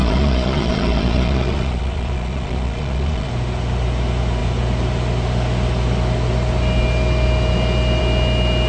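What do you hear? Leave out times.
Cockpit drone of a Dash 8-100's twin PW120-series turboprop engines and propellers in flight: a steady deep hum with a constant mid-pitched tone.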